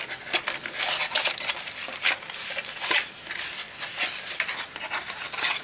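Cardboard packaging being handled: an irregular run of scrapes, rustles and sharp clicks as flaps and a cardboard insert are lifted out of the box.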